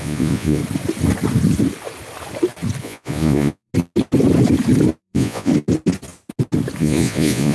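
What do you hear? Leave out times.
Wind buffeting a phone's microphone: an uneven, fluttering low rumble.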